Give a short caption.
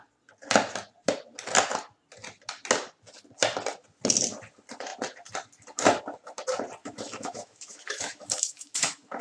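Cardboard trading-card boxes being opened and plastic-wrapped card packs handled: a dense, irregular run of crackling, crinkling rustles and light knocks.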